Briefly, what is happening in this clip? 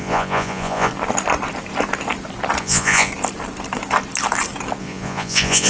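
A person slurping and chewing Nongshim cold ramen noodles close to the microphone: several wet slurps.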